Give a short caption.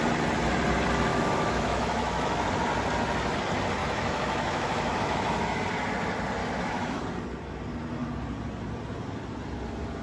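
Perkins 2306 six-cylinder turbocharged diesel engine of an F.G. Wilson P400E1 generator set running at a steady speed.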